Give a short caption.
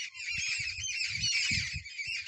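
A flock of jungle babblers chattering.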